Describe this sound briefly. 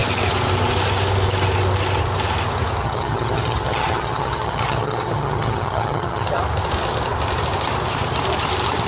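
Airsoft guns firing in bursts of rapid clicks, with indistinct voices shouting.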